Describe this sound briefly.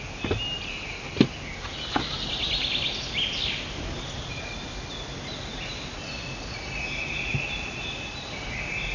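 Birds singing in a forest.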